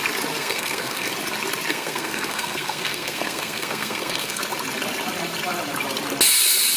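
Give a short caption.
Semi-automatic filling machine running a fill cycle: liquid flows steadily.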